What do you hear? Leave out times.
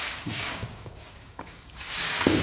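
Concrete tiles scraping and rubbing against one another and the cardboard box as they are slid out of it, in repeated short strokes.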